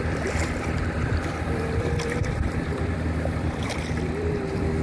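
Wind buffeting the microphone and water lapping around an inflatable boat as it is paddled, with two sharp knocks about halfway through.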